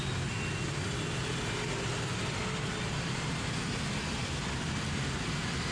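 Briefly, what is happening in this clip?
Steady street traffic of passing motorbikes and cars.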